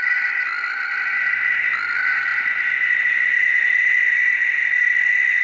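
A steady, shrill chorus of calling frogs, a dense high drone of overlapping voices that holds without a break.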